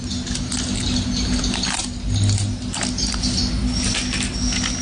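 Scattered light clicks and taps of hard plastic as a battery-powered toy train engine is handled, its battery compartment opened and a battery fitted.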